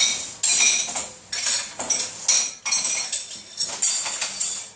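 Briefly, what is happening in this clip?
Crockery clattering and clinking as it is handled and set into plastic dishwasher racks at a commercial dishwashing sink.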